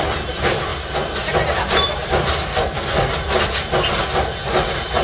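Workshop machinery running steadily, with a low hum and a fast, irregular rattling clatter.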